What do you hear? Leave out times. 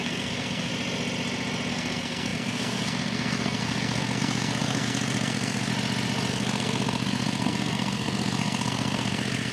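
Engine of a Frontier OS35 portable band sawmill running steadily.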